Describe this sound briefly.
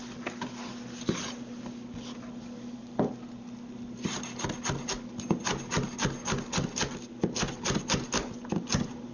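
Chinese cleaver slicing a yellow bell pepper into julienne strips on a plastic cutting board: a few scattered knocks.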